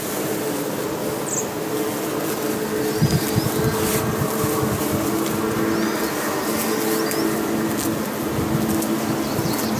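Bees buzzing around the blossoms: a faint, steady hum that drifts up and down in pitch, with a few short high chirps in the background and a couple of soft knocks about three seconds in.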